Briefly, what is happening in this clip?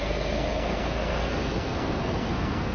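KTM 1290 Super Adventure's V-twin engine running on the move under a steady rush of wind and road noise.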